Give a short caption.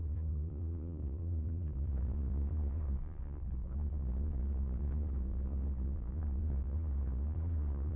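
Suzuki Vitara's engine running loud at high revs under load, heard from inside the cabin.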